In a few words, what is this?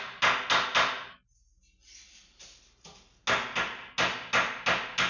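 pounding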